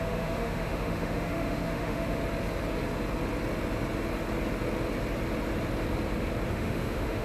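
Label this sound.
truck crane hydraulics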